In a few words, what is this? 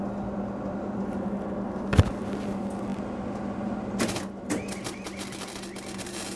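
welder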